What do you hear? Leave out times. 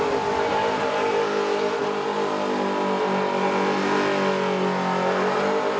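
V8 burnout car's engine held at high revs with the rear tyres spinning, a steady, loud note over a hiss of tyre noise.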